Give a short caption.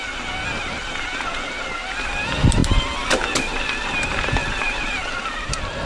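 Mountain bike riding a dirt trail: a steady rumble of tyres and drivetrain, with a faint wavering whine and several sharp knocks from rocks and roots.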